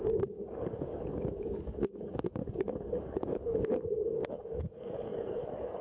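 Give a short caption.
Muffled underwater water noise picked up by a submerged camera: a steady low rumble with scattered sharp clicks.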